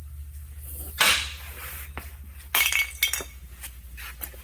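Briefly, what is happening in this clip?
Two sharp clicks.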